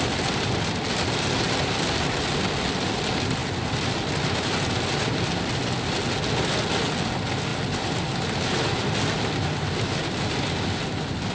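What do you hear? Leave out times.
Heavy monsoon rain beating on a car's roof and windshield, heard from inside the cabin as a loud, steady hiss.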